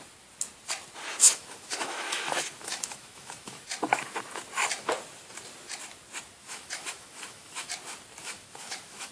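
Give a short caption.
Hands rubbing and scratching at masking tape on a plastic CD, with scattered small clicks and scrapes.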